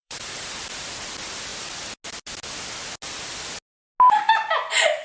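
TV static hiss used as a transition effect over colour bars, cutting out briefly a few times and stopping about three and a half seconds in. Girls' voices start loudly near the end.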